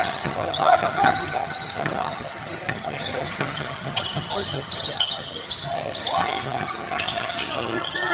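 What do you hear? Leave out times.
Basketball game in play on a hardwood gym court: the ball bouncing on the floor amid players' shouts and calls, in the echo of a large hall.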